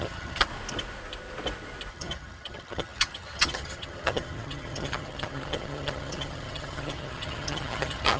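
Car driving slowly through town, heard from inside the cabin: a steady low engine and road rumble with scattered sharp clicks and taps at uneven intervals.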